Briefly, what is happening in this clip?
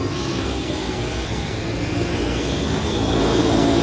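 Rotterdam tram running past, the rumble of its wheels on the rails under a whine from its electric traction motors that glides in pitch.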